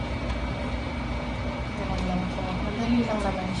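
Steady low background hum with a thin steady whine. Over it come a few faint plastic clicks as the old ear pad is pried off a gaming headset's ear cup with a small tool.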